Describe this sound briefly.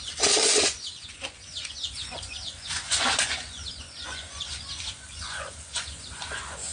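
Chickens around the yard.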